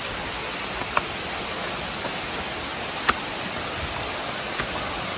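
Steady rushing of water from a forest waterfall and its stream, an even hiss with no let-up. A few short sharp clicks stand out over it.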